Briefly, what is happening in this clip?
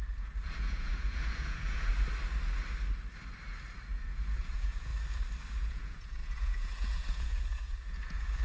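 Wind buffeting the microphone of a skier's worn camera during a downhill run, a steady low rumble, with the hiss of skis carving on groomed snow swelling and fading with each turn.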